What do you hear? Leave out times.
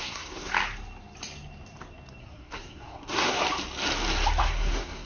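Water running from a kitchen tap and splashing over hands and fish being rinsed.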